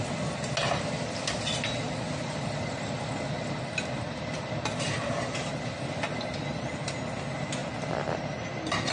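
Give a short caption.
A metal utensil clinking against a ceramic plate of french fries: several sharp clinks.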